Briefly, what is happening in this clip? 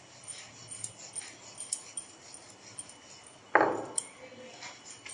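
Light clicks and taps of a wooden rolling pin and hands working paratha dough on a kitchen counter.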